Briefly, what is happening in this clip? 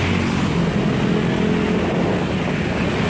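Motorcycle engine running under way in slow city traffic, with the noise of surrounding cars and road.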